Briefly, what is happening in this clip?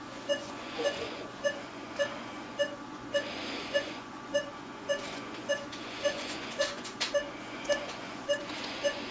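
Veterinary anaesthesia monitor beeping in time with the anaesthetised dog's heartbeat.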